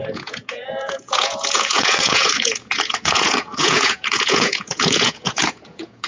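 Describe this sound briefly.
Foil wrappers of Bowman jumbo baseball card packs being torn open and crinkled by hand.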